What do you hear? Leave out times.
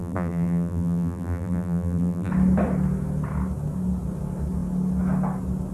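Pen scratching on notebook paper while drawing: a handful of short strokes.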